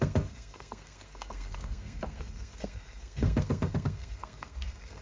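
Spoon stirring stroganoff in a pan on the stove, knocking and scraping against the pan in two bursts, one at the start and one about three and a half seconds in.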